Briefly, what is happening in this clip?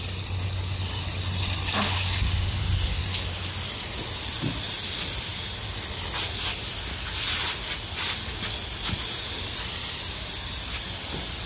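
Steady hiss of rain falling.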